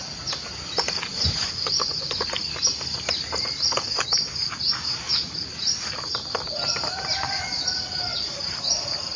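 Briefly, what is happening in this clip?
Insects trilling steadily in a high, rapidly pulsing chorus, with birds calling a few times.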